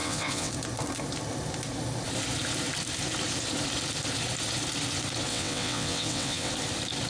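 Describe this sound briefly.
Oil and garlic sizzling in a nonstick wok on a gas stove, with a few clicks early on as food goes in and the sizzle building.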